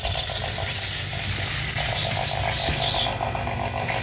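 AC 115 V high-pressure diaphragm water pump running with a steady, rapidly pulsing hum as it pumps water into a steam boiler that is under pressure.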